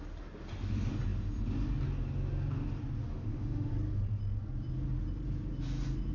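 A loud, low motor rumble, like an engine running, that swells about a second in and then holds steady.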